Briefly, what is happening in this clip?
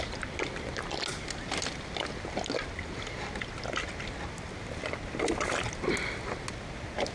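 Footsteps and hand-holds scrambling over a pile of dry driftwood sticks and logs: irregular snaps, cracks and knocks of wood.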